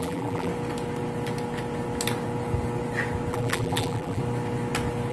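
Scattered light clicks and taps, irregular and a few per second at most, from hands handling a laptop and an external SSD with its USB cable. A steady faint hum runs underneath.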